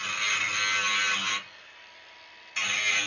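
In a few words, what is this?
angle grinder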